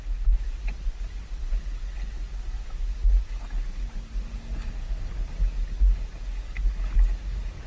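Water knocking and lapping against a small fishing boat's hull, heard as low rumble with irregular soft thumps. A brief low hum comes about halfway through.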